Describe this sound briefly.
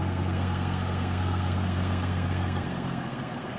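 Swaraj 834 XM tractor's three-cylinder diesel engine running steadily.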